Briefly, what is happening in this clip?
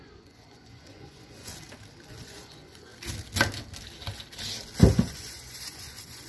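Kitchen knife slicing down through a pineapple's tough rind in irregular cutting strokes, each a crisp scraping crunch, with quieter stretches between bouts.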